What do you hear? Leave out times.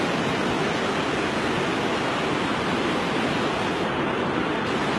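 Steady rushing of flowing water at a waterfall, an even, unbroken roar with no distinct splashes.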